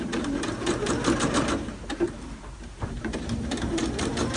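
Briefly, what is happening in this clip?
Electric sewing machine stitching a curved quilt seam, its needle running in a fast, even clatter.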